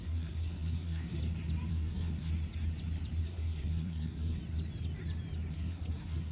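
Harvester engine running steadily with a low, pulsing hum, while short high chirps repeat several times a second over it.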